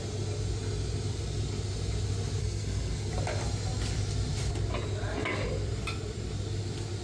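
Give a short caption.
Pots cooking on lit gas-stove burners, with a steady low hiss and hum, and occasional clinks of metal pots, lids and a kettle being handled.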